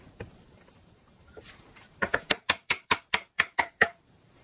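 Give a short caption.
Small metal compressor parts handled by hand: scattered clicks and taps as the piston's connecting rod is worked onto the motor shaft.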